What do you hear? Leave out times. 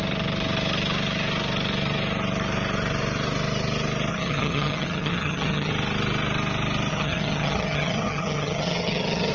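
Engine of a two-wheel hand tractor running steadily, with no change in speed.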